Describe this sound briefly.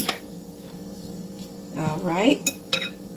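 Coleslaw being tossed by hand in a ceramic bowl.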